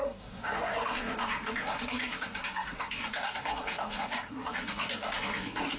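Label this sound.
baby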